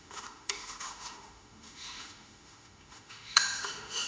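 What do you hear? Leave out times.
Metal spoon stirring and scraping around a ceramic bowl, mixing custard powder into milk.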